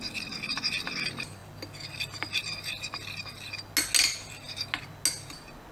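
A small metal spoon stirring sauce in a fluted glass bowl, rapidly scraping and clinking against the glass with a light ringing tone. It slows to scattered taps, then a few sharper, louder clinks come about four and five seconds in.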